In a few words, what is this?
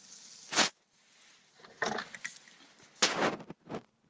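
drawer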